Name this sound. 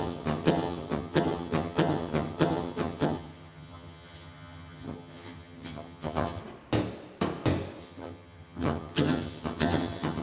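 hammer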